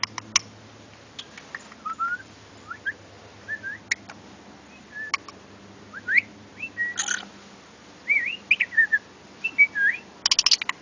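Black-capped lory giving a series of short, rising whistled chirps that come faster and more often in the second half. A few sharp clicks are heard early on and a quick rattle of clicks near the end.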